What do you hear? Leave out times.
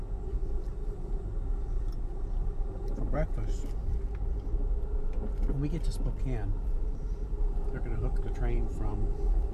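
Steady low rumble of a moving Amtrak passenger train heard from inside the car.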